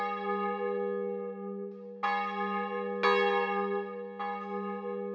Rue de l'Abbé Fleury, Saint-Victor-de-Buthon, France - St-Victor de Buthon - Église St-Victor et St-Gilles
St-Victor de Buthon (Eure-et-Loir)
Église St-Victor et St-Gilles
Volée cloche 2